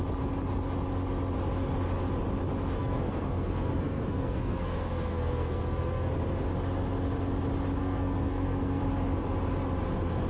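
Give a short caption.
Off-road vehicle engine running steadily while driving across sand dunes, over a constant low rumble.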